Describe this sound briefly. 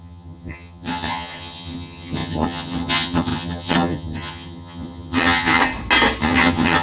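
Metal pizza peel and plates clattering: scattered scrapes, clanks and knocks.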